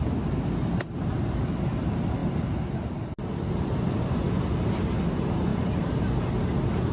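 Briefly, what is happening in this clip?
Steady in-flight cabin noise of a Boeing 777-200LR, the low rush of engines and airflow.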